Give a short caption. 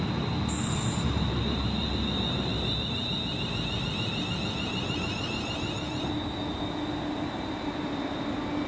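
A train passing along the line with loud wheel-on-rail rumble.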